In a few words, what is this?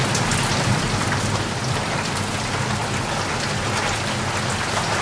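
rain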